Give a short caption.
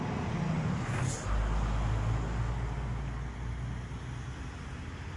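Road traffic.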